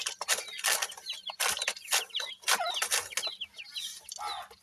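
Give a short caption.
Grey francolin (teetar) chicks making short clucking notes and clicks in quick bursts.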